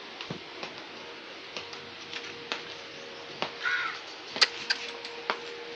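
Scattered sharp clicks and knocks over a steady hum, with one short harsh animal call about three and a half seconds in.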